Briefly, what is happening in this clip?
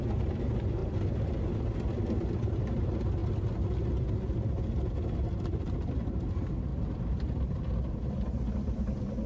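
Automatic tunnel car wash heard from inside the car's cabin.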